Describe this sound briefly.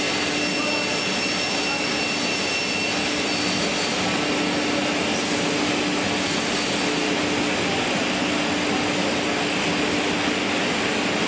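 ZPF beam saw running: its 11 kW saw motors and scoring units spinning with dust extraction, giving a loud, steady whirring rush with a constant low hum.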